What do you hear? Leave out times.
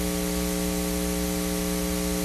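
Steady electrical mains hum with a buzzy edge and a little hiss, unchanging throughout.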